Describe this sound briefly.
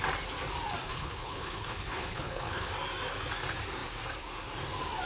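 Scalextric slot cars running laps on a plastic track: a steady mix of small electric motors whining and the cars rattling along the track slots, with a few brief clicks.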